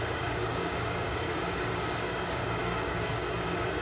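Steady low hum and hiss of background room noise, unchanging throughout.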